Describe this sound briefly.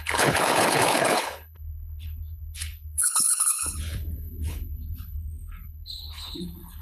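Small hard-plastic toy suitcases clattering and rattling as a hand handles them.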